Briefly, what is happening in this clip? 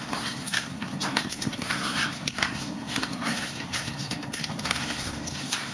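Aluminium walker with front wheels and tennis-ball glides, and metal-upright leg braces, clattering and scuffing on concrete with each step: a steady run of irregular clicks and scrapes.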